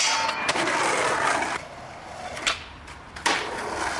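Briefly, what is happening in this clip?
Skateboard wheels rolling on concrete, broken by several sharp clacks of the board popping and landing.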